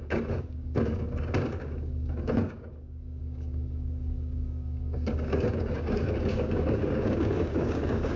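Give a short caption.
Collection truck's diesel engine idling with a steady hum while an emptied plastic wheelie cart knocks and rattles as it comes down off the cart tipper and is wheeled away over asphalt.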